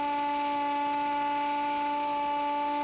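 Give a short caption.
Electric motor and propeller of an Easy Hawk model plane running steadily in flight, heard from onboard: an even, unwavering whine.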